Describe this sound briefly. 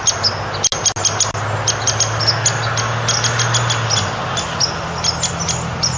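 Small birds chirping in quick, high, short notes.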